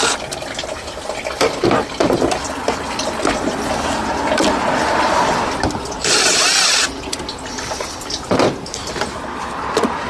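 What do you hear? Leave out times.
Engine coolant running out of a car's drain plug and splashing, with two louder spells of rushing liquid and scattered clicks.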